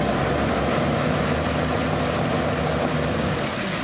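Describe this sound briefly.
An off-road 4x4's engine running and revving while the vehicle is stuck in deep mud, heard in several abruptly cut clips.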